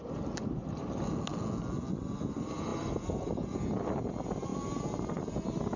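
Wind rushing over the microphone and road noise from a Talaria Sting MX4 electric dirt bike riding along a street, a loud, steady, low rumble.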